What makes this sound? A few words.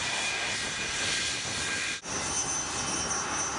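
jet engine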